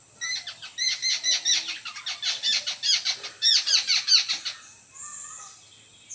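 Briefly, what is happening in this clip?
Jungle babbler chattering.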